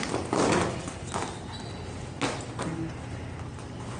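Wrestlers' shoes and bodies thudding and scuffing on a wrestling mat during a live takedown: two sharp thuds in the first second and another a little past halfway, with softer scuffs between.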